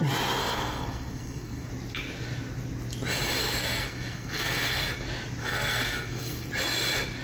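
A person blowing on a forkful of hot noodles to cool them: short breathy puffs about once a second, with a brief knock near the start.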